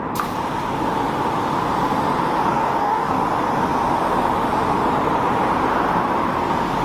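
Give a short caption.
Hand-pumped iK pressure sprayer hissing steadily as it sprays foam onto a car's body panels.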